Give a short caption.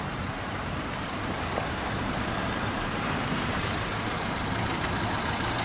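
Fiat Doblò van driving slowly up the street and pulling up, its engine running steadily over tyre and street noise.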